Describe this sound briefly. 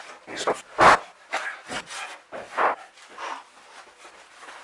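Long lengths of sawn mast timber being lifted, set down and shifted against each other on a bench.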